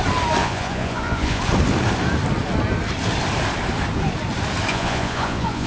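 Small waves breaking and washing up on a sandy shore, with wind rumbling steadily on the microphone.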